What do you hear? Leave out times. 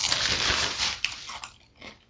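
Crunchy food chewed close to the microphone.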